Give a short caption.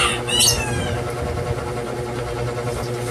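Enamelled copper magnet wire being pulled and threaded by hand through the slots of an alternator stator: repeated short scraping hisses over a steady low hum.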